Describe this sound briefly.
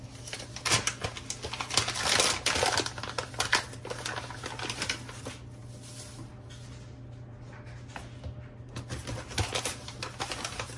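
Crinkling and crackling of a foil coffee bag being handled and opened, in quick irregular clicks that come in two bursts, over a low steady hum.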